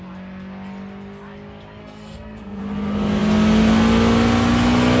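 Turbocharged 2007 Subaru Forester's flat-four engine at full throttle on a drag-strip pass, its pitch rising steadily as it pulls through one gear. About two and a half seconds in it turns much louder, heard from inside the cabin at over 100 mph.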